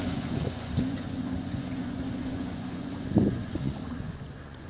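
Jeep Wrangler's engine pulling at a steady pitch as it climbs out of the river onto the gravel bank, with wind on the microphone. A short thump comes about three and a half seconds in, and the engine note drops away soon after as the Jeep stops.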